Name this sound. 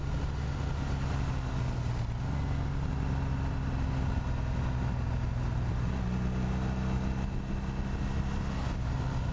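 motorcycle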